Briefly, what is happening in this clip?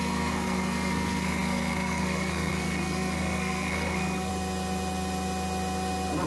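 CNC-converted Harbor Freight X2 mini mill facing a metal block with a face mill. The spindle hums steadily, and the stepper motors whine at steady pitches during the table feeds.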